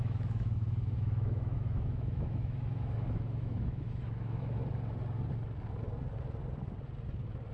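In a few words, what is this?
vehicle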